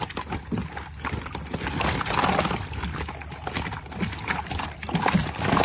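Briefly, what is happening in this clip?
Tilapia thrashing in a net bag in the bottom of a wooden boat: irregular wet slaps, splashing and knocks against the hull.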